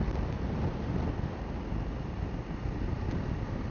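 Steady riding noise from a BMW F850GS parallel-twin motorcycle cruising at a constant speed: a low, even rush of wind on the camera microphone over the engine and road, with no changes in pace.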